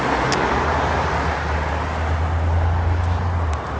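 Street traffic on a city road: cars passing, with a steady low rumble from about a second in until just before the end.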